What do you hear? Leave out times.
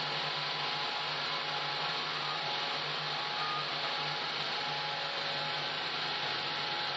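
Cinemeccanica Victoria 5 35 mm film projector and its platter system running: a steady mechanical whirr with a few steady hum tones in it.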